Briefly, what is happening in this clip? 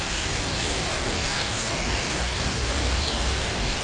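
Steady, even hiss with a few brief high chirps scattered through it.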